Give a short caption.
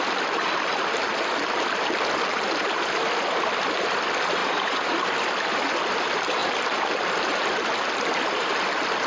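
A stream running steadily: an even rush of flowing water.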